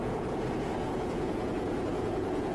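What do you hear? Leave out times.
Caterpillar D8K crawler dozer's diesel engine running steadily at an even speed, heard from the operator's cab.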